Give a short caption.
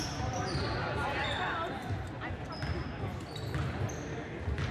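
Basketball play in a large gym: sneakers squeaking on the hardwood floor many times, the ball bouncing, and players and spectators calling out, all echoing in the hall.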